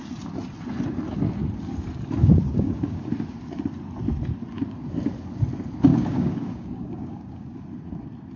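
Irregular low knocks and bumps with rustling, loudest about two and a half seconds and six seconds in.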